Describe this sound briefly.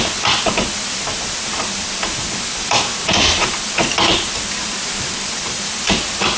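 Irregular sharp clicks and knocks of hand tools and wire being worked in a household electrical panel, as a wire is fitted into a circuit breaker's terminal.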